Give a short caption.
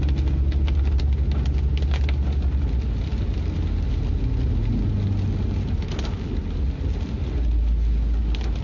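Car cabin noise while driving on a wet road: a steady low rumble of engine and tyres.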